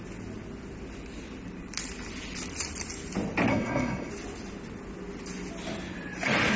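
Stainless-steel table frame being handled: a sharp click about one and a half seconds in, a stretch of light clatter and scraping, then a loud metal clank with a short ring near the end as the frame is tipped onto its end on the tiled floor.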